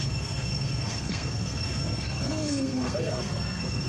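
Outdoor ambience: a steady low rumble and two steady high-pitched tones, with a short wavering voice about two seconds in.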